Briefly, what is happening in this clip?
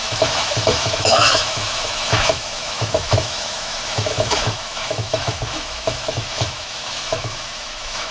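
Spinach and fenugreek leaves sizzling in a kadhai with a steady hiss.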